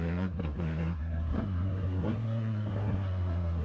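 Yamaha MT-09's three-cylinder engine pulling hard under acceleration, its pitch climbing and dropping back a few times as the revs build and fall, then running steadier in the second half.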